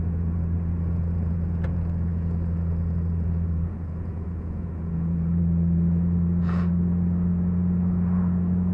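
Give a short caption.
Honda Civic Si's K20Z3 four-cylinder engine and road noise heard from inside the cabin while cruising steadily, a low even drone.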